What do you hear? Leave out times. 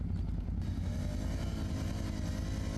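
ATV engine running under throttle, its pitch wavering up and down over a steady low rumble.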